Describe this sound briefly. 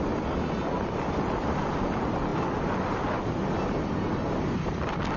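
Wind rushing over the microphone of a camera on a moving motorbike, mixed with the bike's road and engine noise: a loud, steady rush.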